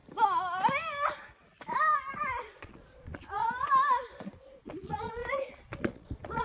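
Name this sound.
child voice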